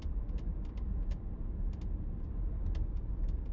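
Interior trim of a BMW X5 F15 creaking and ticking while driving, in rapid irregular sharp clicks, several a second, over steady low road and tyre rumble. The constant creaking is a build-quality fault in a car with only 40,000 km.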